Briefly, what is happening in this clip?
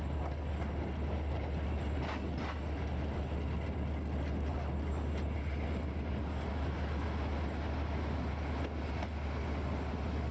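Passenger train's wheels rolling steadily over the rails, heard from a coach window: a loud, even rumble with a few sharp clicks.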